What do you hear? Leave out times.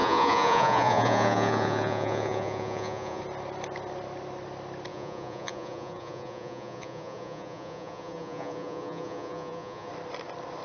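An engine passes by.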